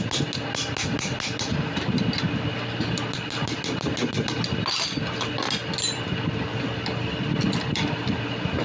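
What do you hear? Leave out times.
Steel hand tools clicking and clanking on a Hyundai Creta steering rack's inner tie rod ball joint as it is fitted and tightened with a spanner.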